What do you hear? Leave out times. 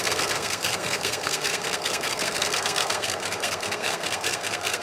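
Richpeace computerized carbon-fibre stitching machine running continuously, its needle head going in a fast, even rattle of needle strokes as it stitches carbon fibre tow onto a felt backing.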